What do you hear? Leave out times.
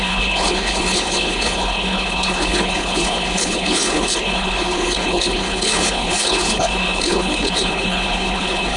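Small lathe running with a steady motor whine and hum while a carbide turning tool cuts an acrylic pen blank spinning on a mandrel, with irregular scraping and ticking as the tool bites and shavings come off.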